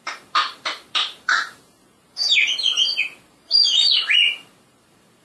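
African grey parrot calling: a quick run of five short clipped sounds, then two longer chirping whistles that slide up and down in pitch.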